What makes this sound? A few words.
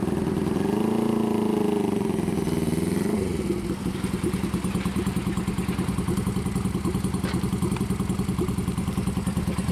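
motorcycle engine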